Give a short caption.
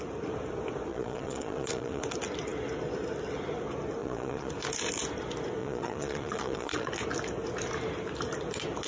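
A tabby cat and a husky biting and crunching a romaine lettuce leaf held out by hand: irregular crisp crunches, a few louder than the rest, over a faint steady hum.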